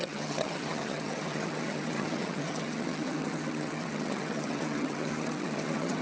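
Steady rush of wind over the microphone, with a sharp click just after the start and a faint low hum twice in the middle.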